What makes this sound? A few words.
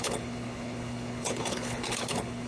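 typewriter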